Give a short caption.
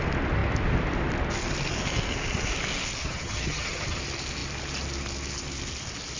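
Meat sizzling on small iron griddle plates over a wood fire.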